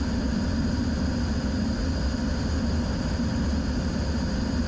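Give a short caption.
Racing riverboat under way at speed: a steady engine drone with a constant rush of noise over it, holding even throughout.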